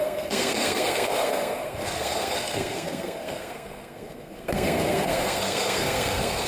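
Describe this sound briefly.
Airsoft guns firing.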